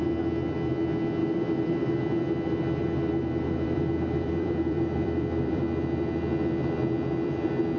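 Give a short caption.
Cabin noise of a Boeing 737-800 in flight, heard from a window seat over the wing: the steady drone of its CFM56-7B turbofan engines with the roar of airflow past the fuselage.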